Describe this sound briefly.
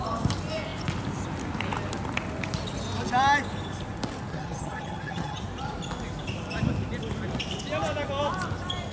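Players' shouts and calls across a football pitch, with scattered sharp thuds of the ball being kicked and a steady outdoor background.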